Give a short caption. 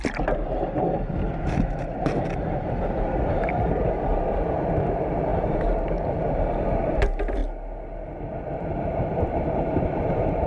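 Turbulent tailrace water heard underwater through a GoPro housing: a loud, muffled rushing rumble.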